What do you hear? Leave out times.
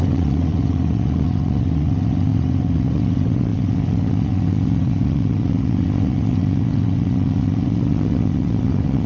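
Harley-Davidson Dyna Fat Bob's air-cooled Twin Cam 103 V-twin running steadily while cruising, heard from the rider's seat.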